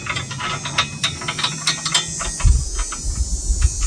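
Hand socket ratchet clicking in quick, uneven strokes as bolts are tightened on a side-by-side's front bumper.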